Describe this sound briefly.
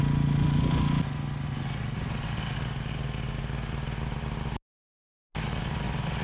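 Troy-Bilt Horse rear-tine tiller's engine running steadily as its sharpened tines churn through dense clay.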